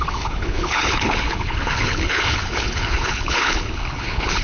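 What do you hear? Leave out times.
Water splashing in irregular bursts, about ten in all, as a bamboo polo basket trap is pushed down into shallow river water and a hand splashes about inside it to feel for fish.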